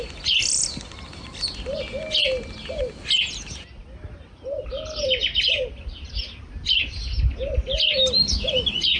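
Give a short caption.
Birdsong.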